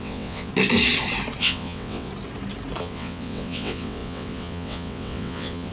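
Close-miked eating of sauce-coated seafood: a loud wet mouth sound about half a second in and a sharp click just after, then quiet chewing with scattered small clicks.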